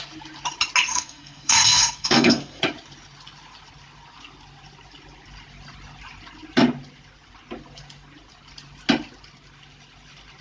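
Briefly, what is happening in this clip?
Beaten egg poured onto a hot, oiled iron tawa sizzles.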